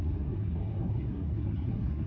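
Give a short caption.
Airbus A350-900 cabin noise heard from a passenger seat: the Rolls-Royce Trent XWB engines and airflow make a steady, loud rumble with several steady hums over it, unchanged in pitch and level throughout.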